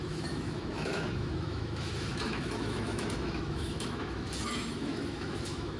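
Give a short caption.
Hand tools being handled, with a few short knocks and clicks over a steady low background hum.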